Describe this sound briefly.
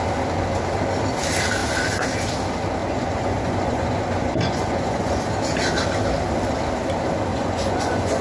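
Ceiling fan running with a steady whir.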